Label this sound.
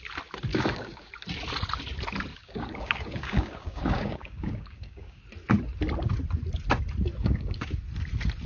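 splashing fish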